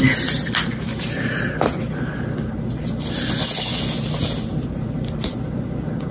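Small resin diamond-painting drills rattling and sliding in a plastic sorting tray as they are poured and handled, with three sharp clicks of plastic on plastic.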